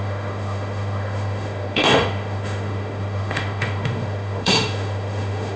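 Wooden rolling pin knocking on a granite countertop while a paratha is rolled out: two sharp knocks about two and a half seconds apart, with a few lighter taps between, over a low steady hum.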